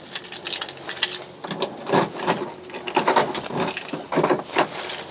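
A bunch of keys jangling and clicking as a key is worked in a Rover 200's door lock, in a string of short, separate rattles and clicks.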